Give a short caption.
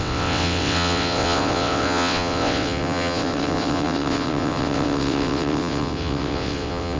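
Short 360's twin Pratt & Whitney Canada PT6A turboprops and propellers running at power for takeoff.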